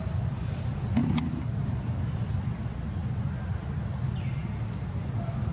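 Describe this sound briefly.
Outdoor ambience: a steady low rumble.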